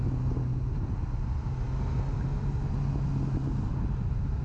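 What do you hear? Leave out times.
BMW S1000R's inline-four engine running at a steady cruising note at highway speed, with wind rushing over the microphone.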